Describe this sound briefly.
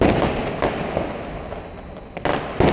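Diwali firecrackers going off in irregular succession: about fifteen sharp bangs, some close together in pairs.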